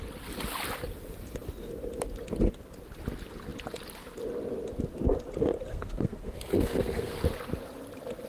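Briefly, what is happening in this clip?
Muffled underwater sound picked up by a camera swimming over the seabed: a steady low murmur of water.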